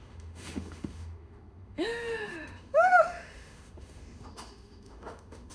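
A woman says "yeah" about one and a half seconds in and, a second later, gives a short rising-and-falling exclamation, the loudest sound here. Between them come faint taps and rustles of a taped cardboard box being handled.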